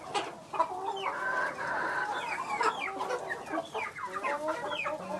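A small flock of Leghorn hens clucking, many short calls overlapping one another; the sound cuts off suddenly near the end.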